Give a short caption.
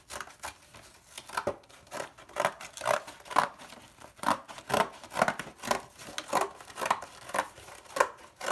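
Scissors cutting through thin cereal-box cardboard.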